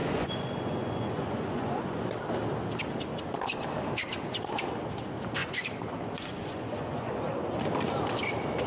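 Tennis ball bouncing and being struck on a hard court: a string of sharp, separate pops over a low crowd murmur, the loudest about four and a half seconds in.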